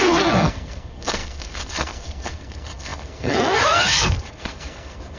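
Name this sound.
zipper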